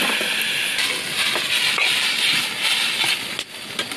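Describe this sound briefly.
Pork and vegetables sizzling in a wok over a wood fire while being stir-fried, with a steady frying hiss and a spatula repeatedly scraping and clicking against the pan.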